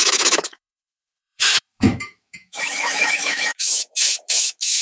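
Quick-cut workshop restoration sounds: a cloth rubbed over a metal casting of a chain mortiser, then, after a pause and a few short noises, four short hissing bursts of aerosol spray paint.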